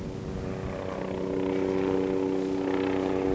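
A firefighting helicopter flying overhead: its rotor and engine make a steady hum of several pitches that grows louder as it approaches.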